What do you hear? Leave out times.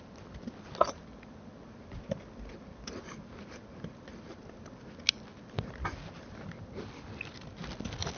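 Scattered small clicks and crackles of cables and plastic mounting clips being handled and pressed into place along a metal rail.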